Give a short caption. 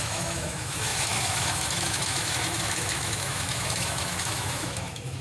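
Kitchen tap turned on and running, water splashing into a stainless steel sink and a metal colander. The flow grows louder and softer a few times.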